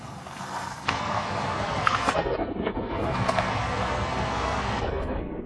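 Skateboard wheels rolling over pavement, a steady rumble, with a couple of sharp clacks of the board about two seconds in.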